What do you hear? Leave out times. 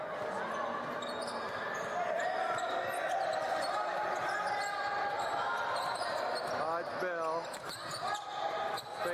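A basketball being dribbled on a hardwood gym floor during a game, with the voices of players and onlookers carrying through the echoing hall.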